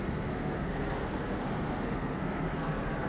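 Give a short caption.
Loud, steady rumbling noise with no distinct pitch and no separate impacts.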